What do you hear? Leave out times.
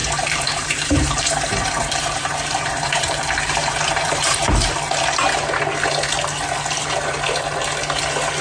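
Dishes and utensils clinking in a kitchen sink during hand washing.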